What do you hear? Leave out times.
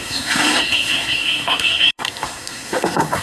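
Domestic chickens clucking in quick runs of short calls, over scattered knocks and scrapes of dough and a glass bowl being handled.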